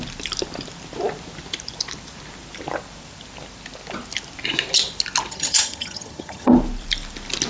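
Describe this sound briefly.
Close-miked eating sounds of starch fufu and banga soup eaten by hand: wet chewing and lip smacks with sharp, irregular clicks.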